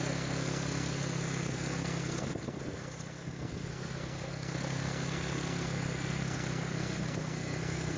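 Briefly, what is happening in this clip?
Small motorcycle engine running steadily while riding, heard from on the bike.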